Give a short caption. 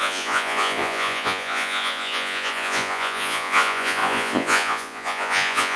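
A wolfdog and a Labradoodle panting as they play-wrestle, with short, irregular scuffling sounds from their bodies and paws on a leather sofa.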